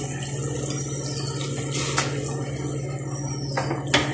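Water boiling in a pan with vermicelli in it: a faint, steady bubbling over a low hum. There is a small click about two seconds in and a few light knocks near the end.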